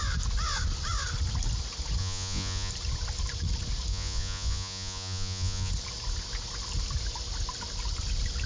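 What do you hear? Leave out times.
Water trickling steadily under a constant high hiss, with soft low rumbles coming and going.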